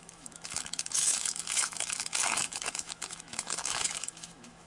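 Foil baseball-card pack wrapper crinkling and tearing as it is pulled open by hand, a dense run of crackles starting about half a second in and lasting about four seconds.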